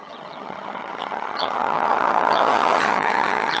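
A car driving past on the bridge's asphalt deck, its tyre and road noise growing louder as it approaches and peaking about three seconds in.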